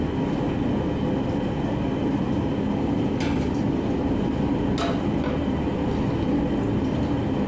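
A few sharp metal clinks, a ladle or utensil knocking against the aluminium cooking pot, about midway through, over a steady background hiss.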